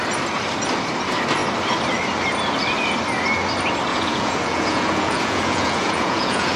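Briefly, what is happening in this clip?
Zoo cable car gondola running along its overhead cable: a steady mechanical hum and rumble with a faint constant whine, and short high bird chirps throughout.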